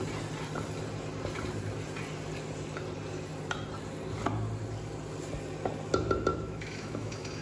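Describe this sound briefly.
A spatula stirring and scraping chickpeas, potatoes and spice paste in a pressure cooker pan, with a light sizzle: the chickpeas being fried in the masala before water goes in. Scattered clicks of the spatula on the pan.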